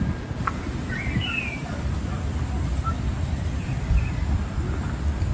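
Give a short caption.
Wind buffeting the microphone in gusts, with birds calling over it: a few short chirps.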